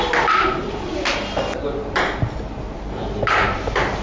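Table tennis rally: a ping-pong ball clicking sharply off the paddles and the table, a handful of hits at uneven intervals, some with a brief ringing tail.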